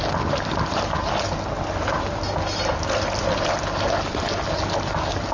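Gravy thickened with cornstarch slurry bubbling at a boil in a frying pan while a silicone spatula stirs it: a steady hiss with many small pops.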